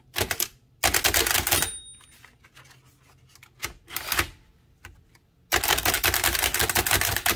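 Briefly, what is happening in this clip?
Bennett typewriter, a tiny single-element machine with a type cylinder, clattering under fast touch typing.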